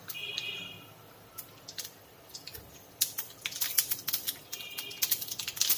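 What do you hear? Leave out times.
Mustard seeds spluttering in hot sesame oil in an iron kadai.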